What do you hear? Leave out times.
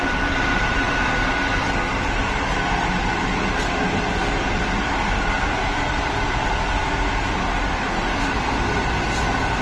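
Steady running noise inside a moving PKP Intercity passenger carriage: an even rumble of wheels on rails with a steady high whine over it and a few faint clicks.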